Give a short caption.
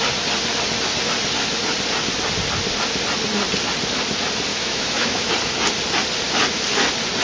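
Honey bees buzzing around a hive: a faint steady drone under an even hiss.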